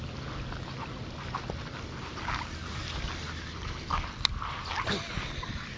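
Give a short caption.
Steady rain falling on a pond and the grass around it, with scattered faint ticks.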